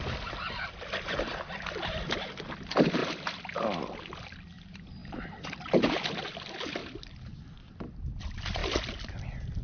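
Water sloshing and splashing beside a small fishing boat as a hooked fish is fought in, with sharp splashes about three seconds apart.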